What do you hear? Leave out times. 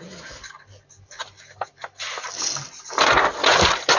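Marker and pencil scribbling on paper, with paper rustling.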